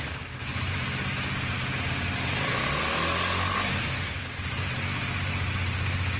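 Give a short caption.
2017 KTM Duke 250's single-cylinder four-stroke engine running through its stock exhaust. The revs rise and fall a few times.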